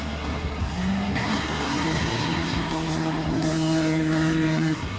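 Off-road race car engine revving up and held at high revs, a steady note that climbs slightly, then stops abruptly about a second before the end.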